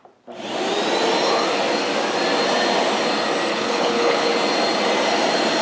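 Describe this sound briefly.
Hoover Power Scrub Deluxe FH50150 carpet washer: a few clicks.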